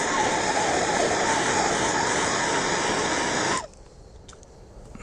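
Handheld gas torch burning with a steady hiss, shut off suddenly nearly four seconds in.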